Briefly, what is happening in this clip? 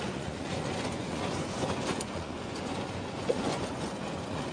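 4x4 driving fast over sand, heard from inside the cabin: steady engine and tyre noise with a few light knocks.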